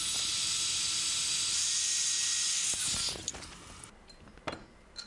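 Heat gun blowing hot air with a loud, steady hiss onto the crankshaft bearing in an aluminium chainsaw crankcase half, warming it to about 120–150 °C so the crankshaft will slip in. The hiss cuts off about three and a half seconds in. A sharp metal click and a short ringing clink follow as the crankshaft is fitted into the bearing.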